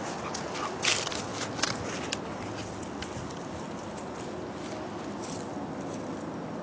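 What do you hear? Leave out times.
Steady wind noise on the microphone.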